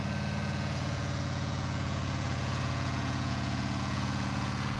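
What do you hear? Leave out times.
Two-cylinder engine of a Pasquali 425 compact 4x4 tractor running steadily at an even speed.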